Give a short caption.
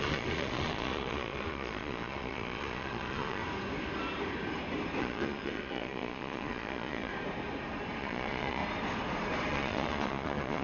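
Freight train rolling past at a grade crossing: a loud, steady rumble of railcar wheels on the rails.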